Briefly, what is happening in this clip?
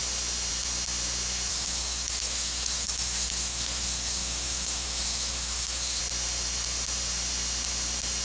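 No game sound: a steady electrical hum and hiss from the recording itself, broken by scattered sharp clicks and crackles at irregular intervals.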